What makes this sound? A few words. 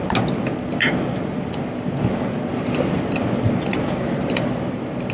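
computer mouse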